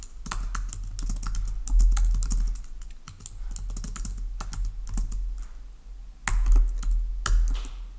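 Typing on a computer keyboard: irregular runs of key clicks, sparser in the middle stretch, over a low hum.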